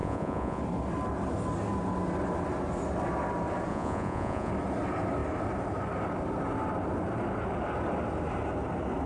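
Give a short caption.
Boeing 777 twin turbofans roaring on climb-out overhead, a steady heavy jet roar with a faint whine that slowly drops in pitch as the aircraft moves away.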